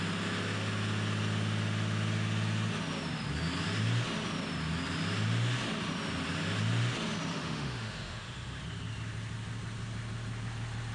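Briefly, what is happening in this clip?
Toyota 1HZ 4.2-litre inline-six diesel engine, heard from inside the cab, revved up and down repeatedly from idle.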